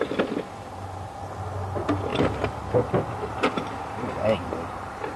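A few quiet, scattered clinks and knocks of loose metal dirt bike engine parts being handled and shifted in a cardboard box.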